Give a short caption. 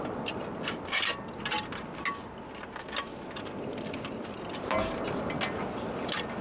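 Handling of a compact portable butane stove: its hard cylindrical carry case opened and the folding metal stove parts taken out and unfolded, giving scattered sharp clicks, clinks and knocks. A steady hiss runs underneath.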